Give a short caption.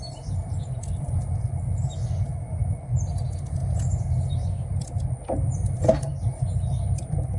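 A steady low rumble runs underneath faint clicks and ticks from wire strippers working a service conductor.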